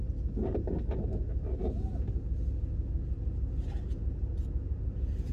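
Car engine running, heard from inside the cabin as a steady low hum.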